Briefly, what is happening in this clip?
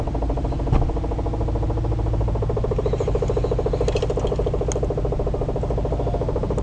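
A boat motor running steadily with a low, even hum, broken by a few sharp single clicks.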